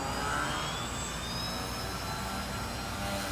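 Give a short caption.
Electric motor and propeller of a small foam RC aerobatic Yak plane whining, the pitch rising and falling as the throttle is worked through hovering and climbing manoeuvres.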